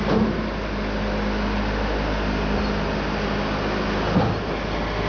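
Wood-Mizer portable band sawmill's engine running steadily, with two brief knocks, one about half a second in and a louder one near the end.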